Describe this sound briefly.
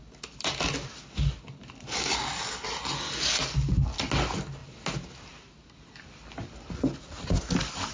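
Plastic packing tape being peeled and ripped off a cardboard mailer, with the cardboard flaps creasing and knocking as they are pulled open.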